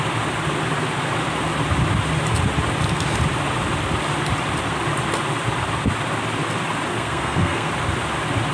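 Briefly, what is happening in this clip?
Steady room noise from a running fan.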